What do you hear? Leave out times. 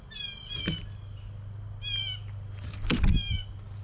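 Small songbirds calling again and again.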